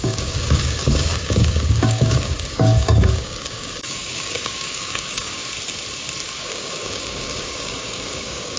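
A spatula stirs and scrapes pan-fried spiced potatoes around a stainless steel pan, with knocks and short squeaks of metal on metal, over oil sizzling. After about three and a half seconds the stirring stops and only the steady sizzle of the hot pan goes on.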